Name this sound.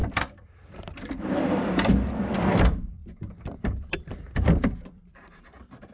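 drawer slides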